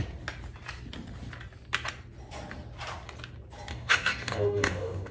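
Plastic clicks and rattles from the blue snap-together links of an Infinity Hoop weighted hula hoop being pulled apart by hand, to take a link off. There are a few sharp clicks, the clearest about one and a half and three and a half seconds in.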